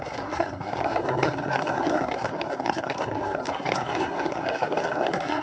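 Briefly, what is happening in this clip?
Plastic toy tanker truck pushed by hand along concrete, its hard plastic wheels rolling with a steady rough, clicking rattle and a low hum.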